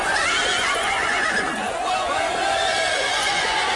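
Horses neighing, their hooves clopping, while a crowd of men shouts all at once.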